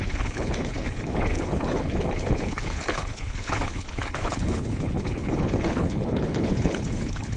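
Downhill mountain bike rattling over loose rock and gravel at speed, tyres crunching and the bike clattering with many small knocks, with wind buffeting the microphone.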